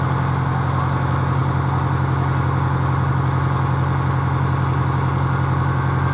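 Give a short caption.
A heavy vehicle's engine idling, a steady low drone that holds unchanged.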